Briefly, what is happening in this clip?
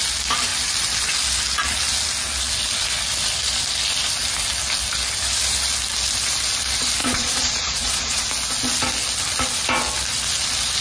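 Chicken wings sizzling in garlic Parmesan butter on a hot Blackstone flat-top griddle, a steady high hiss. A metal spatula scrapes and clicks on the steel griddle top at irregular intervals as the wings are pushed and turned.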